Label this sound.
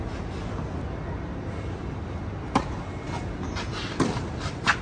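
knocks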